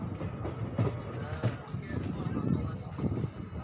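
Passenger train coach running on the track, with a steady rumble underneath and a few irregular sharp clacks as its wheels cross rail joints and points.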